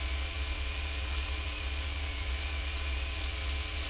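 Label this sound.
mains hum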